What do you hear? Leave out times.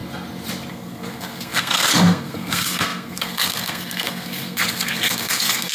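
Plastic film on a packaged steak crinkling and tearing as it is peeled off its foam tray.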